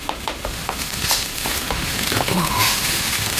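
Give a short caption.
Monjayaki frying on a steel griddle over a wood fire.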